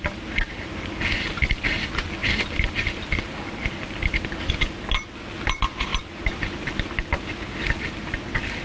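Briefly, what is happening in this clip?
Scattered clicks and metal clinks from a spa heater assembly and its wiring being handled and fitted.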